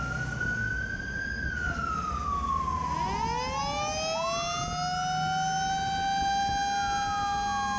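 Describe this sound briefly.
Fire truck siren on a slow wail: each cycle jumps up quickly.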